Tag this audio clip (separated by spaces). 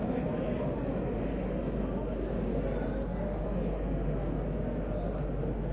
arrival international hall binaural indoor airplane field-recording ambience baggage journey plane trip airport passenger person terminal environment train transport ambient tourism aircraft speech record jet travel tourist traveler departure vacation